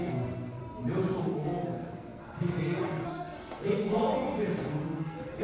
Esquina do beco da morte com a feira, Cachoeira - BA, Brasil - Duas Igrejas Evangélicas - two evangelical chuches
Numa esquina de Cachoeira às 18h ouve-se duas igrejas evangélicas, um pastor prega, a outra canta.
Two evangelical churches singing and praying.